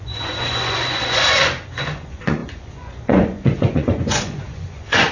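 Cordless drill driving a hinge screw into a pine cabinet door frame: a steady motor whir that builds for about a second and a half and then stops. It is followed by a run of clicks and knocks as the drill and door are handled, with a sharp knock near the end.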